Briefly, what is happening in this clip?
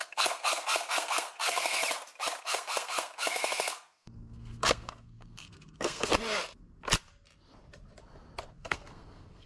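Airsoft AUG-style DMR rifle firing.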